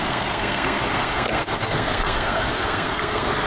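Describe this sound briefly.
Mountain bike rolling over a rough trail.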